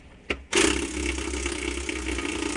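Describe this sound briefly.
Metal clinks and knocks of tools on the wheel's nuts and rim.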